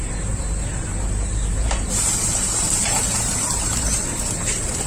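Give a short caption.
Pan of braised scad fish boiling, a steady bubbling with a few light clicks.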